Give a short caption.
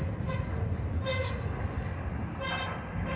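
Freight cars rolling slowly past during switching: a steady low rumble of wheels on rail.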